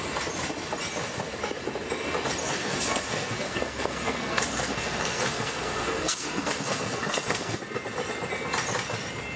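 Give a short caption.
Diesel passenger locomotive (EMD F59PHI) running with a steady engine hum.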